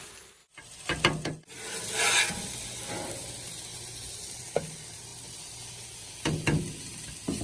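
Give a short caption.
Food sizzling on a hot steel flat-top griddle, with a metal spatula scraping and tapping against the griddle top several times as food is lifted off.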